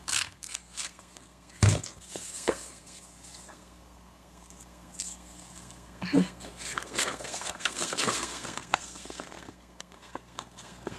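Handheld circle paper punch clicking as it is squeezed through patterned paper, with a few sharp snaps, then paper rustling and crinkling as the punched-out circle and sheets are handled.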